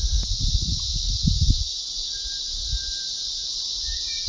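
Steady high-pitched insect chorus in the bush, with low rumbling on the microphone in the first two seconds and again near the end.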